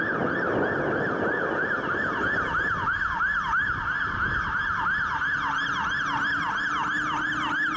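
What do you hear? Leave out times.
Fire engine sirens on an emergency run.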